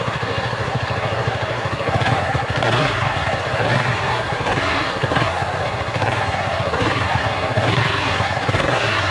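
Yamaha XMAX 300 scooter's single-cylinder engine running steadily at idle through its exhaust, with a fast, even low pulse.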